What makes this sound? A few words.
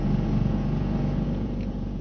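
hum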